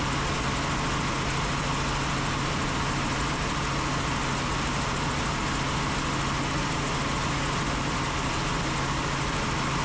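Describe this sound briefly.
Helicopter in steady flight: an even, loud drone of engine and rotor noise with a strong low hum.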